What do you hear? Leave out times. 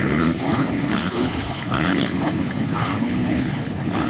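Motocross dirt bikes racing, their engines revving up and down again and again as the riders take jumps and corners.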